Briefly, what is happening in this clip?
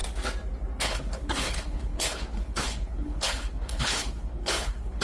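Kitchen wrap and baking-sheet liner rustling and crinkling in short, irregular bursts as hands lift raw sausage balls off the wrap, set them on the lined sheet and smooth the liner flat. A low steady hum runs underneath.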